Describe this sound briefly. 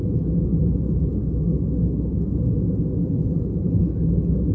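Steady in-flight cabin noise of an Airbus A320-214: an even low rumble of airflow and its CFM56 turbofan engines, heard from inside the passenger cabin.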